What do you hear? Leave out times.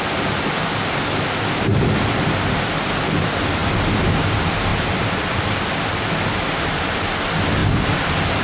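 Steady rain hissing with thunder.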